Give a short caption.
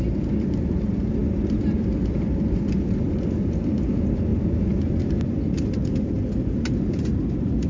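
Jet airliner's engines at take-off thrust heard from inside the cabin: a loud, steady low rumble through the take-off roll and lift-off, with a few faint clicks.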